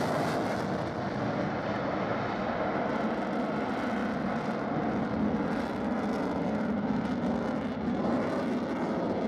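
Swiss Air Force F/A-18C Hornet's twin General Electric F404 turbofans, loud and steady jet noise as the fighter flies a display pass. The high hiss dims after about a second and a half as the jet draws away.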